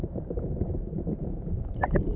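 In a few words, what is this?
stream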